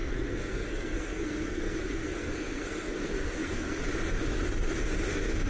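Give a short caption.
Whitewater rapids rushing around a paddleboard, with a constant low rumble of wind on the microphone.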